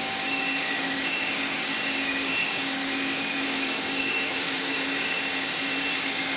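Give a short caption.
Okuma MB-5000HII horizontal machining center milling a small workpiece: the spindle and cutter give a steady whine made of several constant tones over an even hiss.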